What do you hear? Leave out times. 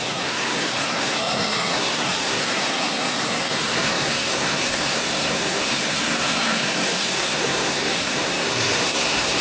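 Steady machine noise from a running centerless grinding cell: an even, loud hiss with a faint low hum.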